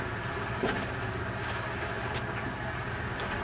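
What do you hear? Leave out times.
Toyota Landcruiser engine running steadily at low revs as the four-wheel drive crawls down rock ledges.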